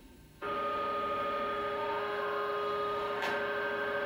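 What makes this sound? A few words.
drone tone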